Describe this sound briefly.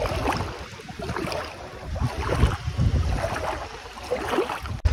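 Bare feet wading through ankle-deep seawater, each step sloshing and splashing in a steady walking rhythm, with wind buffeting the microphone in low rumbles.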